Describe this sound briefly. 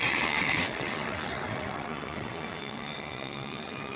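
Railway passenger coaches rolling past on the track, with a steady high whine over the rolling noise.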